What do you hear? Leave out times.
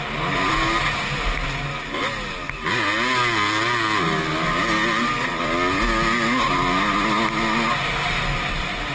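Motocross bike's engine, heard close up from the rider, revving up and dropping back over and over as it is ridden hard through gear changes and corners.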